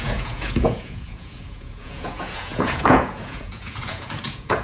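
Pages of a large hardcover art book being turned by hand: paper rustling, with a sharp page flap about three seconds in and a smaller one near the end.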